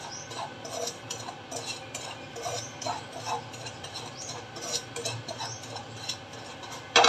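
A spatula stirring broken wheat as it dry-roasts in a non-stick kadai: soft, irregular scraping and ticking of the grains against the pan. Near the end comes a single louder knock as the spatula is set down in the pan.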